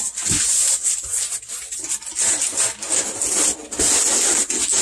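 Cardboard shipping box being opened by hand: flaps scraping and rustling with short crackles, growing louder about four seconds in.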